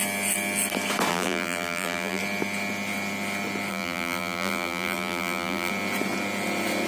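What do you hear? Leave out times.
Electric hair clippers running with a steady buzz while cutting up the nape, blade lever closed with no guard fitted.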